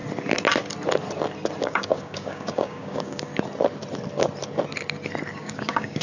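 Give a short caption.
A person biting and chewing pieces of white slate bar close to a clip-on microphone. The sound is sharp, brittle crunches and snaps that come in irregular runs, bite after bite.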